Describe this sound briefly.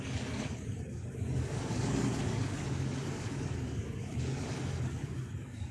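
Street traffic: car engines running and cars driving past.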